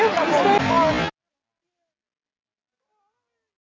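Men's voices shouting and calling out on an open football pitch, with rising and falling pitch, for about a second; then the sound cuts off abruptly into complete silence.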